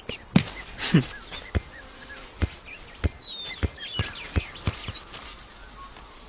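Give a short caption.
A football being juggled: about ten dull thuds at uneven spacing, each a touch of the ball, over faint bird chirps.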